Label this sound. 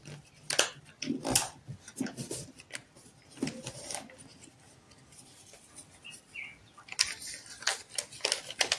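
paper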